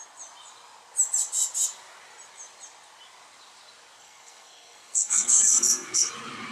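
Blue tits calling: a quick burst of high, rapid chirps about half a second in, faint single chirps after it, then a louder burst of chirps near the end.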